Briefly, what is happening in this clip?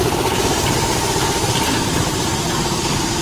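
Cellophane overwrapping machine running: a steady motor hum with scattered sharp clicks from the mechanism.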